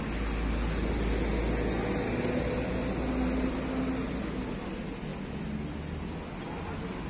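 Street traffic noise: a vehicle engine's low rumble with a steady hum over it, easing off about four and a half seconds in and leaving a quieter steady background.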